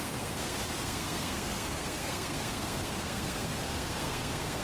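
Loud, steady rushing of white water: the Cares river running fast through a narrow rock gorge, with water pouring through a row of open gates in a concrete channel beside it.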